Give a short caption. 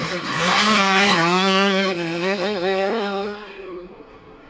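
Small youth motocross bike engine revving hard on the track, its pitch climbing and dropping again and again with the throttle and gear changes.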